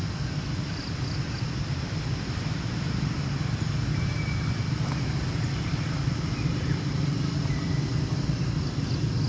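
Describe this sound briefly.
Steady outdoor background: a low rumble with a constant high-pitched drone over it and a few brief, faint high chirps.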